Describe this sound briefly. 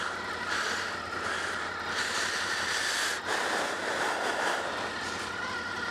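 Honda VFR800's V4 engine idling steadily while the bike stands still, picked up by a helmet-mounted camera.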